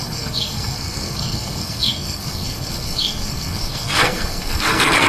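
Rubber fuel tank breather hose rubbing and scraping in short bursts as it is worked onto its pipe, loudest in the last second and a half. Faint short high chirps repeat about once a second behind it.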